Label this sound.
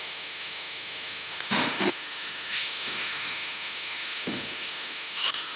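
hiss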